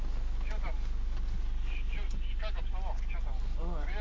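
Steady low engine drone of a GT tracked all-terrain carrier, heard from inside its passenger cabin, with men's voices talking faintly over it.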